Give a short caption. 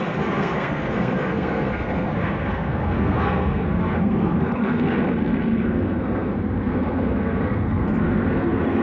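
Avro Vulcan's four Rolls-Royce Olympus turbojets as the delta-wing bomber flies toward the crowd on approach with gear down.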